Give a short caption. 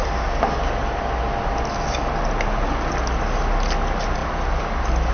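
Two people eating noodles with forks from small bowls: faint chewing and small fork clicks over a steady low hum.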